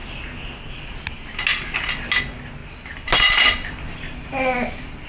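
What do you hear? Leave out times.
Handling noises of flat-pack shelf parts and their plastic wrapping on a tiled floor: rustling and a few sharp knocks and clatters.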